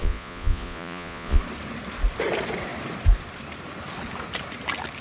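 Elephants wading at a waterhole: water sloshing and splashing over a steady outdoor hiss, with irregular low thuds and a louder swish about halfway through.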